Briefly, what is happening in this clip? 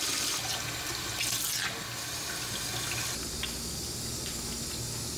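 Water running from a handheld shower sprayer and splashing while a wet cat is rinsed in a plastic grooming tub.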